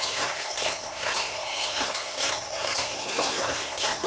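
Hot Wheels toy car circling a plastic loop track with a booster, clacking about twice a second as it laps.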